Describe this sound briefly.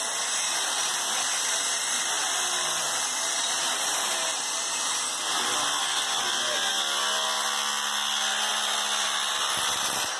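Bosch rotary hammer with a chisel bit running steadily as it chips glued-down wood flooring off the subfloor, easing off briefly a few times.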